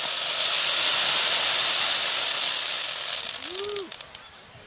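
Firework fountains spraying sparks up from the water, giving a loud, steady hiss that fades out after about three and a half seconds.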